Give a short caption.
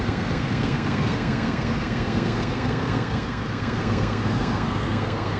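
Steady road, engine and wind noise inside a moving car at highway speed.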